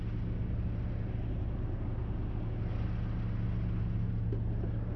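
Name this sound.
truck engine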